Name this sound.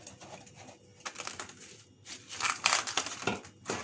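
cling film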